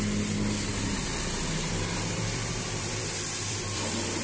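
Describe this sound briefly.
Water jet from a hose hissing steadily against a dump truck's tyres and the muddy ground.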